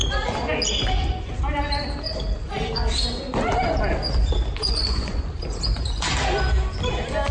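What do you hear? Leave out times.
Family badminton doubles rally in a gym hall: repeated sharp racket strikes on the shuttle and footfalls on the wooden court floor, with players' voices and calls throughout.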